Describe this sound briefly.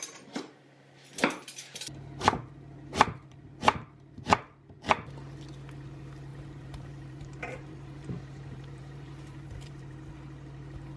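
Kitchen knife cutting an onion on a wooden cutting board: a run of quick clicks and rustling.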